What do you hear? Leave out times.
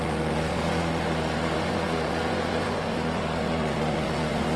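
MTD two-stage snowblower engine, running on a newly fitted carburetor, starts and runs at a steady fast idle, set too high with the throttle a little above the rabbit mark.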